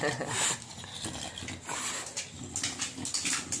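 English bulldog making noisy, irregular snuffling and grunting breaths while it paces about, excited by its food.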